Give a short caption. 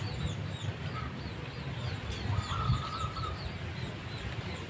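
Zebra doves (perkutut) cooing.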